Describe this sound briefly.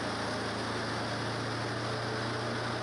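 Wood-Mizer LT15 bandsaw mill's engine running steadily at speed.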